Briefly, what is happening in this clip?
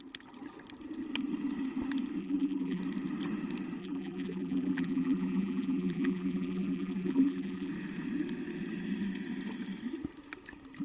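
Muffled water sounds heard underwater: sloshing and gurgling.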